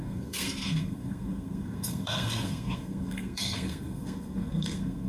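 Knife and fork clinking and scraping on ceramic dinner plates at a meal, four separate clinks with the sharpest a little past two seconds in. A steady low hum runs underneath.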